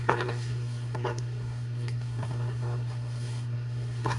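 Paper die-cut stickers being handled and slid into a sheer organza drawstring pouch, making a few soft rustles and light taps over a steady low hum.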